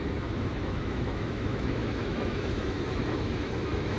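Escalator running, heard while riding it: a steady low rumble with no breaks.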